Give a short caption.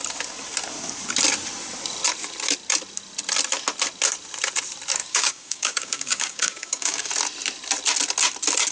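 Keys of a mechanical computer keyboard clicking as they are pressed down while gel cleaner is pushed into the gaps between the keycaps, in quick irregular clusters with short pauses between.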